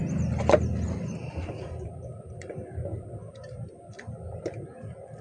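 Small clicks and ticks of a screwdriver working a wire into the terminal screws of a plastic lamp holder, with one sharper click about half a second in and fainter scattered ticks after.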